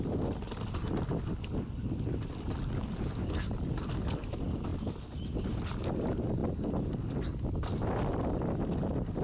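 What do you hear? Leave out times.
Wind rushing over the action camera's microphone as a mountain bike rolls fast down a dirt forest trail, with steady tyre rumble and frequent rattles and knocks from the bike over the bumps.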